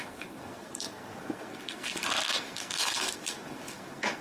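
Small plastic dipping-sauce cup having its snap-on lid pried off by hand: scattered light plastic clicks, two short crinkling rustles about two and three seconds in, and a sharp click near the end.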